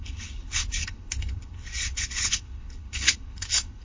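Utility-knife blade cutting through polystyrene foam: a series of short, irregular scraping strokes as the blade is drawn through the foam.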